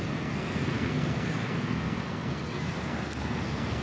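Steady city road traffic: motor scooters and cars passing close by with their engines running.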